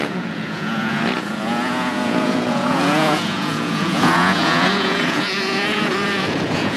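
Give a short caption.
Motocross motorcycle engines revving hard, their pitch rising and falling again and again as the throttle opens and closes and the riders shift gear.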